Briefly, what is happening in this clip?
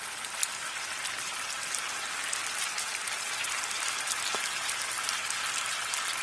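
Chicken pieces sizzling and bubbling in a thick sauce in a wok: a steady frying hiss with occasional sharp pops.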